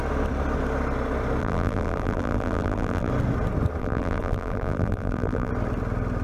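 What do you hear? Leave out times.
Motorcycle engine running at low road speed, with wind noise on the rider-mounted microphone.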